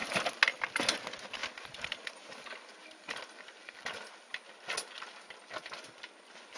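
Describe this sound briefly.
Mountain bike clattering and rattling over loose rocks and stones on a rough singletrack, heard close to the bike.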